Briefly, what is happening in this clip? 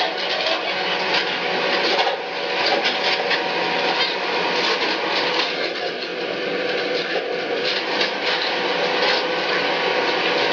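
Trawler's trawl winches hauling in the steel warps: a steady mechanical hum with a held tone and constant light rattling.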